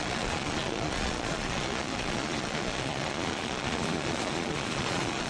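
Sea water washing and churning against a rocky shoreline: a steady surf noise with small swells in loudness.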